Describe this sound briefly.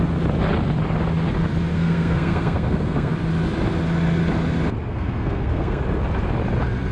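Snowmobile running along a trail at speed, engine and track noise mixed with wind buffeting the microphone.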